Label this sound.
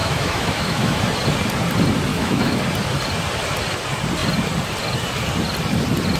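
rain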